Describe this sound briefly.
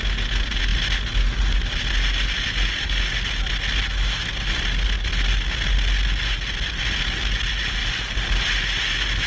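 A motorcycle being ridden: a steady, unbroken rush of wind and engine noise with a heavy low rumble.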